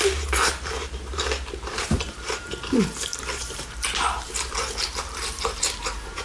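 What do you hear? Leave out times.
Close-miked eating: irregular bites and chewing of soft braised pork rolls.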